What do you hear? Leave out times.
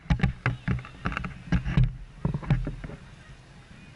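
Handling noise from the camera.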